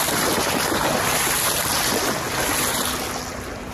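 Boat wake washing and splashing against a concrete river embankment wall, gradually growing quieter as the waves settle.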